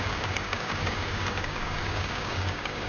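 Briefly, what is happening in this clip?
HO-scale model train wheels rolling on KATO Unitrack, a steady fine clatter like light rain.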